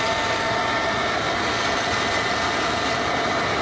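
Csepel RF 50/1250 radial arm drill's spindle and gear head running steadily at 355 RPM with no load: an even mechanical hum with a few faint steady high tones.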